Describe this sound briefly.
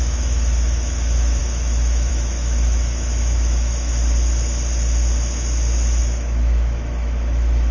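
Air hissing out of a John Deere LA115 lawn tractor's front tyre valve as the tyre is let down to 15 psi.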